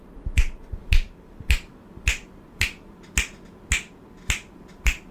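Finger snaps, about two a second, moved around a Blue Yeti X condenser microphone set to its bi-directional (figure-eight) pattern; the snaps rise and fall in loudness with the hand's position, louder in front of and behind the microphone than at its sides.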